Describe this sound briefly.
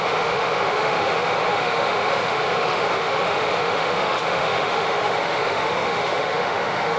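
Honda EU2200i inverter generator's single-cylinder four-stroke engine running steadily.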